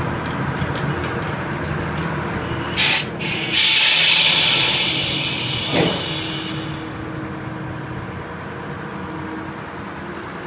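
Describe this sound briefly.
Tugboat engines rumbling, heard from inside the wheelhouse, as the tug manoeuvres against a barge.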